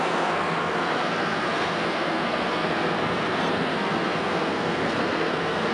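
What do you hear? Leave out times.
Montreal Metro MR-73 rubber-tyred subway train running steadily through a tunnel, heard from inside the car: a loud, even rush of running noise with a steady low hum underneath.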